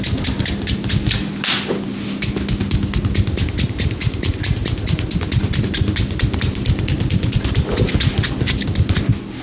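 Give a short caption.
Head-massage tapping with joined hands: palms pressed together and loose fingers clapping against each other as the hands strike the head and neck.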